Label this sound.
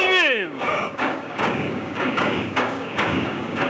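chanting crowd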